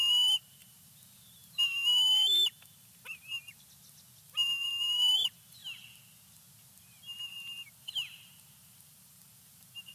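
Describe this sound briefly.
Juvenile bald eagle giving food-begging calls.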